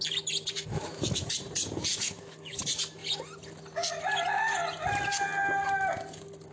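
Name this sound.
budgerigar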